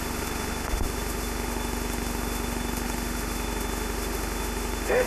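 Steady hum and hiss of an old newsreel film soundtrack, with one sharp click about half a second in.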